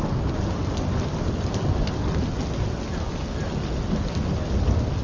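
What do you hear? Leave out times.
Steady rain falling on grass, pavement and trees, with scattered drops ticking close by and a low rumble underneath.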